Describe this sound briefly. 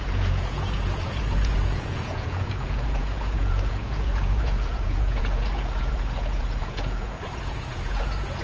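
Shallow river running and trickling over its bed.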